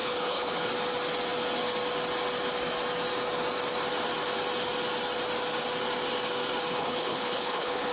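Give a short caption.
Carpet cleaner's suction motor running steadily with a constant whine while its hand tool wets the rug.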